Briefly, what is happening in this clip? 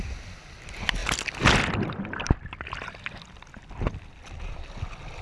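Kiteboard skimming over choppy water: splashing and spray against the board with wind buffeting the microphone.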